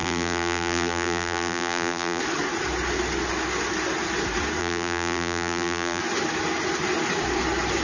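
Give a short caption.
Electric blender motor switched on and running steadily, blending bananas, dates, almonds and walnuts in milk. The sound is a loud, even rush with one steady tone through it.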